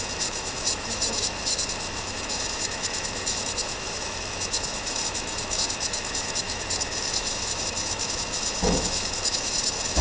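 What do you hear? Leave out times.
Steady background hiss with a low electrical hum and a thin high whine, typical of a computer recording's microphone picking up room tone.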